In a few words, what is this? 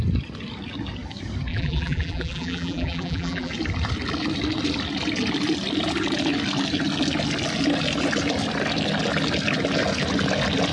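water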